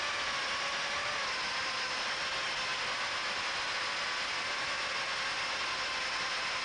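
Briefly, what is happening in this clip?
Brushless motors and 3-inch props of a micro FPV quadcopter (HGLRC 1104 7500kv motors, Gemfan 3018 props) whining steadily in flight over a steady hiss.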